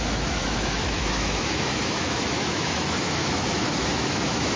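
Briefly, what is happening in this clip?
Steady rushing of Mossbrae Falls, many thin spring-fed cascades pouring off a mossy cliff into fast river rapids over rocks.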